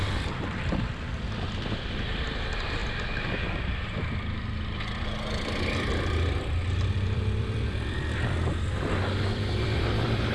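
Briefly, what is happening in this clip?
Motorcycle engine running on the move, the throttle opening and easing off by turns, with wind and road noise over it.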